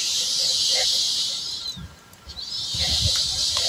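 Two long, faint hissing breaths on a computer microphone, one right after speech stops and a second from just before the middle, with a brief quiet gap between them.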